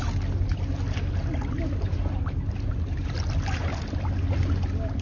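A boat engine running, a steady low drone that holds the same pitch throughout, with a few light clicks over it.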